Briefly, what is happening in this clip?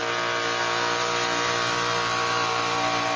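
Ford pickup's engine at full throttle pulling a sled.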